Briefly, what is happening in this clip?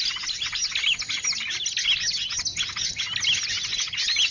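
Dense, continuous chorus of many small songbirds chirping and trilling over one another in rapid, overlapping calls. This is a "noisy birds" trapping-lure mix (suara pikat burung ribut) meant to draw wild birds in.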